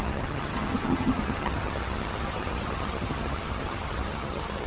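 Insect chirping in short, even, high-pitched pulses, about four or five a second, fading out about three seconds in. Low wind rumble on the microphone runs under it, with a few low thumps about a second in.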